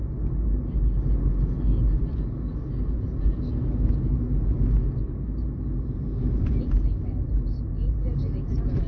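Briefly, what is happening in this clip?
Steady low rumble of a car's engine and tyres on the road, heard from inside the cabin while driving through town.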